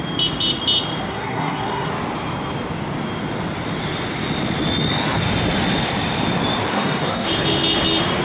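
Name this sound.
RC motorcycle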